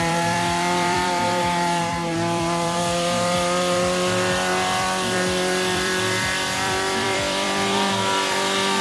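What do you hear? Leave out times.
Honda Civic four-cylinder engine held at high revs during a burnout, with the spinning tyres screeching.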